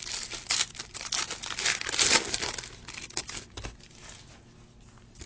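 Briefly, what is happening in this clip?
Football trading-card packs being ripped open.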